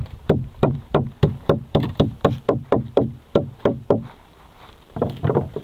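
Rapid series of sharp knocks on the hull of a small fishing boat, about three a second for some four seconds, then a short, quicker cluster of knocks near the end.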